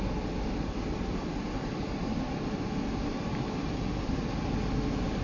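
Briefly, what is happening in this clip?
Taiwan Railways Class E1000 push-pull electric express train starting away from a station at walking pace, its running noise growing gradually louder as it gathers speed.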